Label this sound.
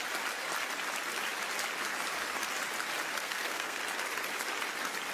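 audience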